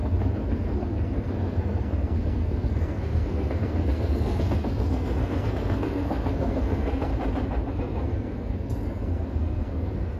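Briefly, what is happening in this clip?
Freight train cars rolling past, the wheels clicking steadily over the rail joints with a continuous low rumble.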